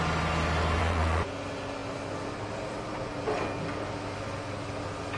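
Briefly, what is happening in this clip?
Heavy construction machinery.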